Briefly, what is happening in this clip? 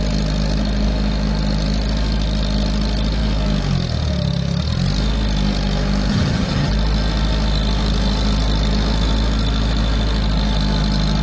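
Massey Ferguson 185 tractor's four-cylinder diesel engine running steadily as the tracked tractor works through a waterlogged paddy field.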